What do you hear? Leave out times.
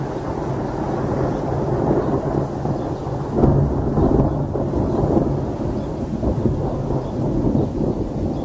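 Thunder from a nearby storm.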